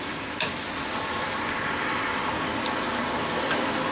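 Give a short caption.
Meat-wrapped potato rolls sizzling steadily in sauce in a frying pan.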